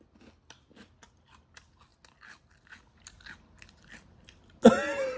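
Close-up chewing of a mouthful of Hot Cheetos: a rapid, irregular run of crisp crunches. Near the end, a sudden loud burst of voice breaks out through the full mouth.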